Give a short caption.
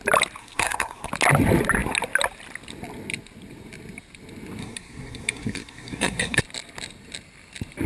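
Muffled underwater recording.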